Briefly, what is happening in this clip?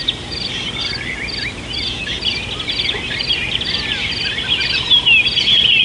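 Birds and insects calling in the bush.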